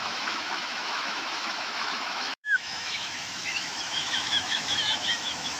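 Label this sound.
ambient noise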